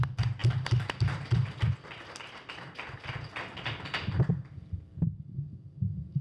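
Handling noise from a desk microphone on its stand as it is picked up and passed along a table: a few seconds of rubbing and many sharp clicks, then scattered knocks and thumps as it is set down.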